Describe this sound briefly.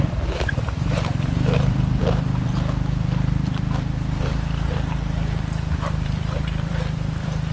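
Close-up chewing and crunching of crisp food, heard as many small clicks.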